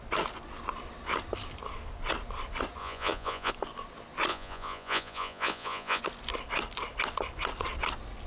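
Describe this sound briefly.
Fixed-blade knife slicing shavings off a wooden billet, reducing the wood down to a stop cut.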